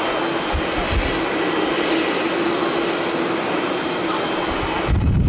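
Boeing 787 Dreamliner's jet engines on landing approach, a steady roar with a low hum and a high whine over it. Wind gusts buffet the microphone with low rumbles, the heaviest near the end.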